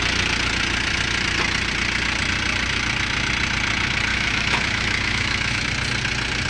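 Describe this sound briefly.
A vehicle engine idling steadily.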